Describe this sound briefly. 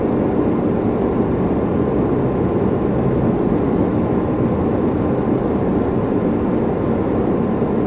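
Steady low rumbling background noise with a faint steady tone above it, unchanging, with no separate strokes or knocks.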